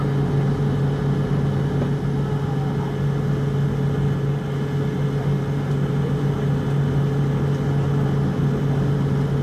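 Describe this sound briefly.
Fokker 70's rear-mounted Rolls-Royce Tay turbofans running at low taxi power, heard inside the cabin as a steady drone.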